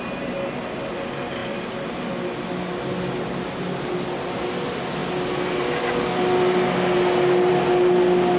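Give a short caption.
JR 485-series electric train pulling away from the platform and running past at close range: a steady electric whine over rail and running-gear rumble.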